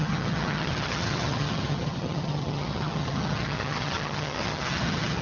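Wind-driven lake waves breaking and crashing on the beach, the surf swelling up about half a second in and again around three and a half seconds in. Steady wind buffets the microphone underneath.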